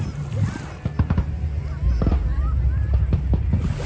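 A fireworks display with repeated sharp bangs, the loudest about two seconds in, mixed with short, high whoops and shouts from onlookers.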